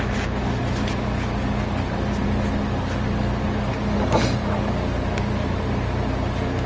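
Pages and tags of a handmade paper junk journal being handled and turned, with a few soft paper rustles, the clearest about halfway through, over a steady low hum.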